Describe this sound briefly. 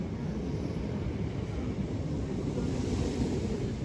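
Class 456 electric multiple unit drawing in alongside the platform, its wheels and traction motors running past close by as a steady rumble.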